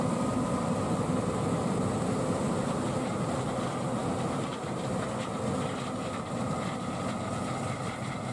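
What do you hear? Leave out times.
John Deere 9570 STS combine harvesting corn: engine and threshing machinery running steadily, with a steady hum and whine.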